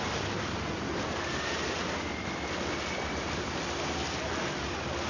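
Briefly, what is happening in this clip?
Steady wind buffeting the microphone over the rush of water from a moving boat, with a low engine rumble beneath.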